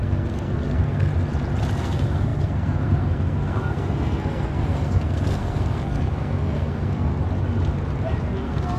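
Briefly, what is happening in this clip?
Wind buffeting a camcorder microphone, a steady low rumble.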